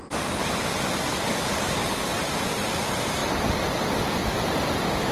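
Mountain stream rushing over rocks and small rapids: a steady, even rush of water that cuts in suddenly just after the start.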